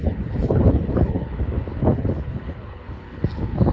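Long Island Rail Road M7 electric train approaching the station, a steady rumble mixed with wind noise on the microphone.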